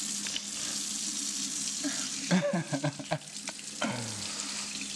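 Kitchen tap running steadily into a stainless steel sink, the stream splashing over a hand held under it. About halfway through come a few short splashes and brief mouth sounds.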